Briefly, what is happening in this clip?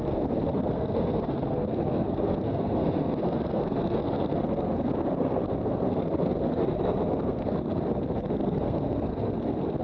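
Wind rushing over the microphone of a Honda CB400 Super Bold'or motorcycle on the move.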